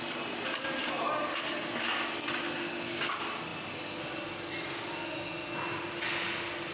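Molten aluminium being poured into a closed hand-operated permanent mould (Kokille): light metallic knocks and scraping with short swishes, over a steady machinery hum.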